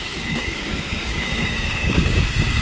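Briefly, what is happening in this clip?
Mountain bike riding down a dirt singletrack: knobby tyres rolling over the dirt and the bike rattling and clattering over bumps, with rushing wind on the microphone.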